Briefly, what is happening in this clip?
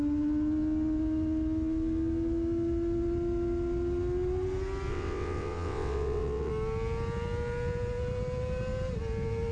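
Sport bike engine heard from on board at speed on a track.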